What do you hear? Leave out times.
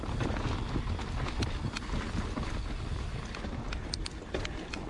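Mountain bike descending a dirt trail at speed: wind rushing over the microphone and tyres rolling on dirt, with frequent clicks and rattles as the bike goes over bumps.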